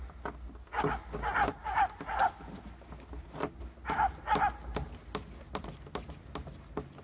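Hand screwdriver driving screws into a snowmobile's plastic body panel: scattered light clicks and taps of the tool and screw on plastic, the sharpest about a second in. A few short chirping calls come in from time to time behind them.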